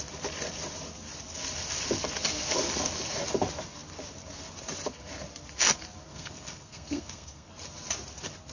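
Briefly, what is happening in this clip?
Preemie Huggies disposable nappy being handled and fastened: crinkling and rustling of its plastic.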